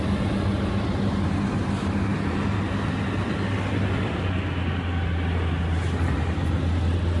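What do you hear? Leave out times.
Steady engine drone and road noise inside a car cruising on a highway.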